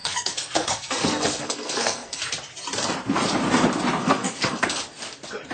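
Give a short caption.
Plastic water bottles crinkling and clattering on a wooden floor as a Belgian Malinois pup scrambles among them.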